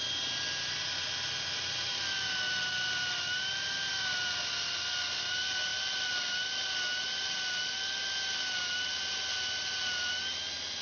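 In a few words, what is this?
power tool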